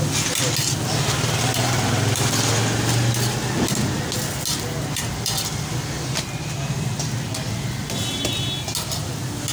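Lachha parathas sizzling on a large flat griddle, with a metal spatula scraping and clicking against the griddle at irregular moments as the breads are turned and lifted. A steady low hum runs underneath.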